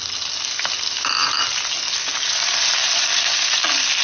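Curry leaves sizzling in hot oil with mustard and fenugreek seeds in a tadka, the sizzle growing louder, with scattered crackles and a wooden spatula stirring. A brief loud burst about half a second in.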